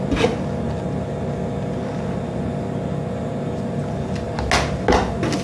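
Handling of packaging over quiet room tone: a light tap under half a second in, then two sharp knocks close together about four and a half seconds in as a paper manual is set down on a wooden bench and a hand reaches into a cardboard box.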